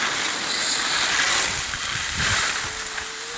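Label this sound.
skis on snow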